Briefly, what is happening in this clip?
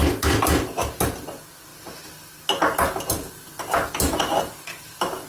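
Garlic cloves being pounded in a wooden mortar with a pestle: rapid, even knocking in two long runs.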